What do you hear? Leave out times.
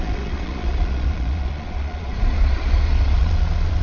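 Class 170 Turbostar diesel multiple unit pulling away.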